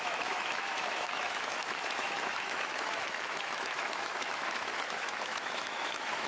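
Large theatre audience applauding, a dense steady clapping that cuts off abruptly near the end.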